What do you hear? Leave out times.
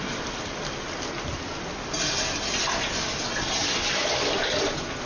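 Shrimp and lentil fritters deep-frying in hot oil: a steady sizzle with small crackles.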